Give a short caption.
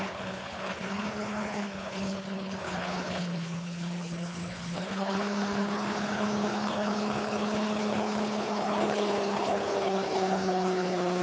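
Diesel pickup truck pulling a sled under full load, its engine running hard with a high turbo whine above it. The engine pitch dips and climbs a few times.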